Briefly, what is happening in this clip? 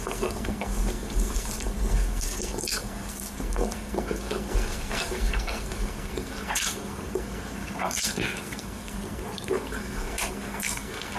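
Close-miked eating by hand: irregular wet smacks and clicks of chewing, with the soft squish of fingers mixing beetroot rice and curry.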